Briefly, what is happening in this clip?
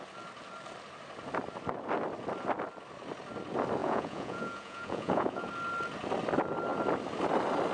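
Cat 420F backhoe loader being driven, its diesel engine running while the reversing alarm beeps a single high tone over and over.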